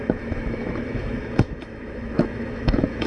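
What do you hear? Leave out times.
Scattered light clicks and taps as hands work the buttons of an RF skin-tightening machine's control unit, over a faint steady hum.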